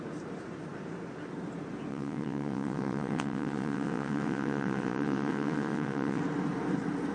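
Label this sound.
airplane cabin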